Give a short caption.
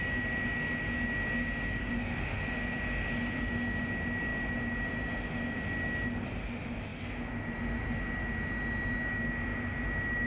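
Amada CNC laser cutter running while it cuts plywood parts: a steady machine rumble and hum under a high whine that cuts out and comes back several times, with short bursts of hissing air now and then.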